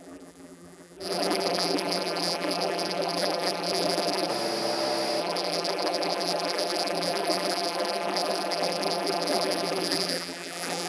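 Construction-site machine on the scaffolded building starting abruptly about a second in and running loud and steady with a high whine, then dipping briefly near the end before carrying on slightly quieter.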